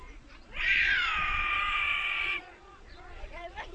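A car horn sounds once, held for about two seconds, with a slight drop in pitch at the start before holding steady. Voices on the field and around the ground are heard around it.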